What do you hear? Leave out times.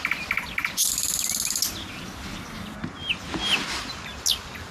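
Birds chirping and calling in scattered short, sharp notes.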